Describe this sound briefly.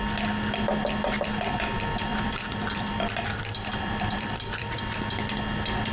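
Palette knife dabbing and tapping oil paint onto a stretched canvas: a run of irregular light taps and clicks, over a steady low hum.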